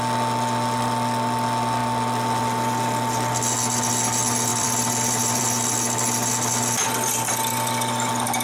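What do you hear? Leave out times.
Drill press motor running steadily as a 5/16-inch twist drill cuts through thick mild steel with cutting oil.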